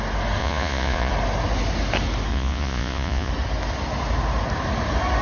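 Passing car traffic: a steady rumble of engines and tyres. The outdoor warning siren's steady tone comes on just at the end.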